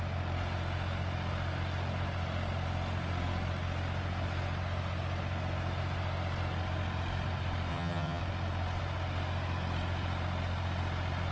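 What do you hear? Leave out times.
Swaraj 855 FE tractor's three-cylinder diesel engine running steadily under load while it pulls and drives a rotavator tilling the soil, a deep, even hum with the rattle of the implement over it.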